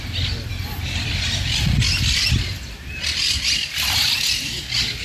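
Riverbank ambience: a low rumble on the microphone, with birds chirping faintly and two dull thumps about two and two and a half seconds in.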